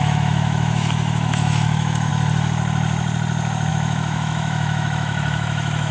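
L1-20 farm tractor's engine running steadily under working load while it drives a rear-mounted rotary grass slasher: a low, steady drone with a fast even throb.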